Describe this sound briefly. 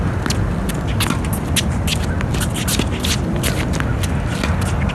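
Doubles tennis rally on a hard court.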